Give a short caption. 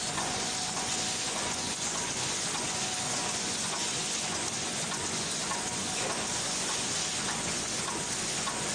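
Automatic cartoning machine for ice-cream sticks running continuously: a steady, dense mechanical clatter and hiss with a faint steady hum of tones underneath.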